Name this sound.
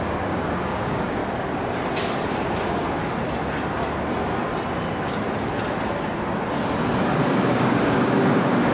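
subway train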